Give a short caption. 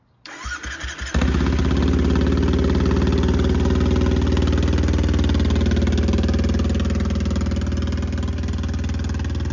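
A carbureted 2007 Triumph Thruxton's air-cooled parallel-twin engine, breathing through a handmade stainless Iron Cobras Fabrication 2-into-1 GP exhaust with a baffle, is started.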